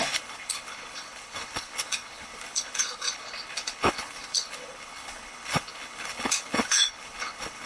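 Metal chopsticks clicking and clinking against each other and the metal baking tray, in scattered light taps with two louder clinks about six and a half seconds in. A brief breath-like rush of noise comes near the start.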